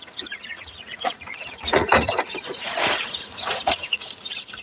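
Quail moving about a brooder box floored with newspaper: scattered faint ticks and scuffles, a loud thump about two seconds in, and a brief rustle about a second later.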